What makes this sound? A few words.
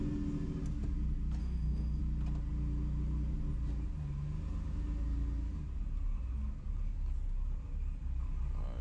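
car engine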